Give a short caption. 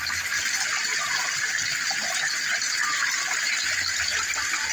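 A small garden pond waterfall, with water running over rocks and splashing steadily into the pond, a bright even splashing with small droplet splashes scattered through it.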